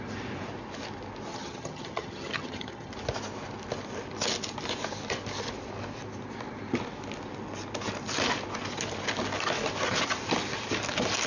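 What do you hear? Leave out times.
Hands handling a cardboard photo-paper box and plastic packaging.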